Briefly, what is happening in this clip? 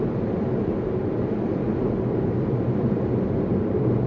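Steady tyre and engine noise inside a moving car's cabin, a low even rumble that holds unchanged.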